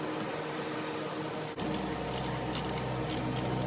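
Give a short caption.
Light clicks and taps of metal fittings and hand tools being handled while engine parts are reconnected.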